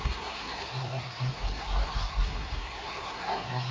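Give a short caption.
Lego City 60337 express passenger train running at full speed around a plastic track on a wooden tabletop: a steady whirring rattle over a low rumble carried by the table.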